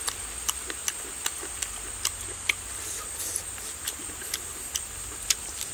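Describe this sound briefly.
A person eating: many small wet chewing and lip-smacking clicks.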